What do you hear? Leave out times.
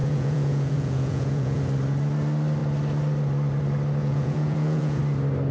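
Sea-Doo personal watercraft engine running at a steady speed.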